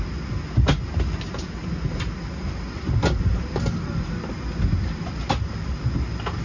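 Steady low rumble inside a vehicle's cabin, with three sharp knocks about a second, three and five and a half seconds in.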